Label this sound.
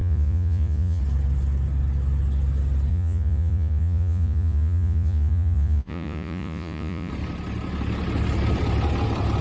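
engine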